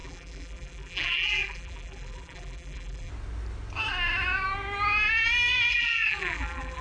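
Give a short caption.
Domestic cats meowing.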